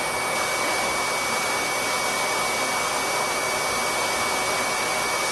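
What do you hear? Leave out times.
Pet grooming blower dryer running steadily: a constant rush of air with a high, unchanging motor whine.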